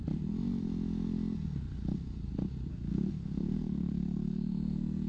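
Yamaha WR250X's 250 cc single-cylinder four-stroke engine running through an FMF Mega Bomb header and Q4 silencer while riding. The revs rise and fall twice as the throttle is opened and eased, with a rougher, lower stretch in between.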